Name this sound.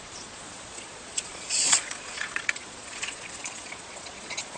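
breath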